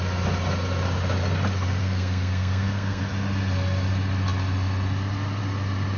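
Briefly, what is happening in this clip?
Heavy diesel engines of a Komatsu hydraulic excavator and a farm tractor running steadily with a deep, even hum.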